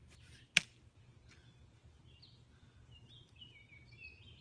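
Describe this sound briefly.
Hatchet striking a smashed iPod on the lawn: a few sharp hits.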